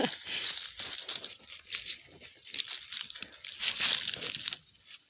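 Dry leaves and ground litter rustling and crackling in irregular, crunchy bursts, with a hen's cluck trailing off right at the start.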